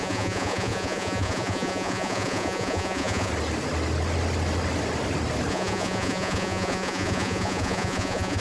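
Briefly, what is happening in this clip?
Water cascading and splashing down an ornamental rock waterfall, a steady rushing with no pauses.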